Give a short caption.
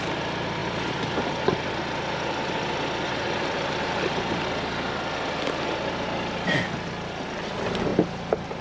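Ford Bronco driving slowly along a dirt off-road trail: a steady run of engine and tyre noise with occasional sharp knocks and clunks from the rough ground.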